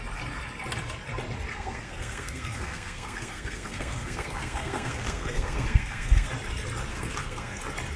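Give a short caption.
Steady rushing noise like running water.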